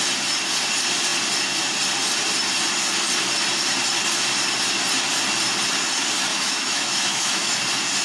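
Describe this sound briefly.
Coffee-Tech FZ-94 lab roaster running steadily a few minutes into a roast: an even, unbroken hiss and whir from its blower and the beans turning inside it.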